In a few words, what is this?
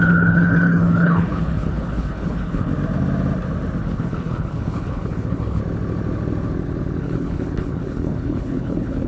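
police siren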